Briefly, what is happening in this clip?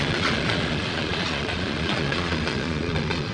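Freight train of rail tank wagons rolling past close by: a loud, steady rumble and clatter of steel wheels on the rails.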